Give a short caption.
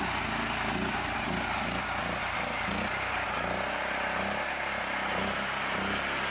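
Small engine of a mini tractor running steadily as the tractor is driven through mud.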